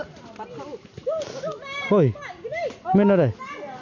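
Several people's voices: short calls and talk in the forest, with one loud, drawn-out call a little after three seconds.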